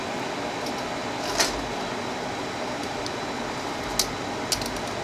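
Washi tape rolls being handled and set into their paper box tray, giving three or four light, sharp clicks over a steady background hiss.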